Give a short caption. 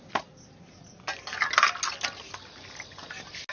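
A katla fish being scaled and cut on a bonti, a curved fixed blade.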